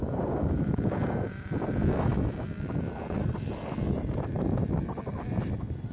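HPI Savage XL radio-controlled monster truck's small engine buzzing as the truck drives off over rough ground, the revs rising and dropping with the throttle.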